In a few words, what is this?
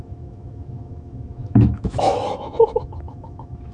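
thump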